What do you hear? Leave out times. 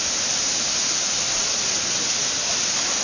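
Waterfall plunging down a rock face, a loud steady rush of falling water.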